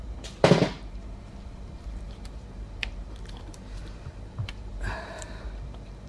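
Gloved hands working a rubber blow-by hose off a Ducati 1199 Panigale engine: small clicks and rubbing, with a louder scuffing knock about half a second in and a short squeaky rub about five seconds in.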